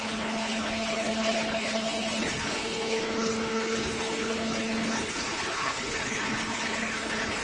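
Horizontal hydraulic baling press running: a steady, loud industrial machine noise with a hum whose pitch shifts a couple of times.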